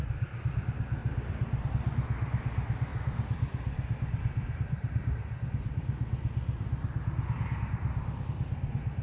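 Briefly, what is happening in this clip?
Wind buffeting a phone's microphone outdoors: a steady low rumble that flutters rapidly, with a fainter hiss above it.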